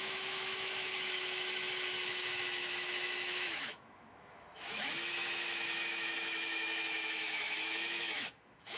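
Cordless drill-driver running in two steady runs of about four seconds each, with a pause between them, driving bolts through the plastic flange of a washing machine's outer tub into hand-held nuts. The motor's pitch drops off at the end of each run. Two brief trigger blips follow near the end.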